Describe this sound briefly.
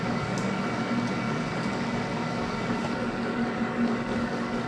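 Metal lathe running under power with an insert tool taking a heavy 100-thousandths cut on a metal bar that throws off blue chips.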